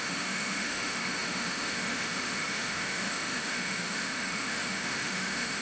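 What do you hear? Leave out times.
Turbomeca Turmo C6 turbine engine on a test stand spooling up.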